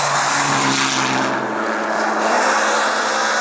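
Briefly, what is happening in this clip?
Rally cars at full throttle on a gravel stage, engines revving high and stepping through gears as they pass, over a steady hiss of tyres on loose gravel.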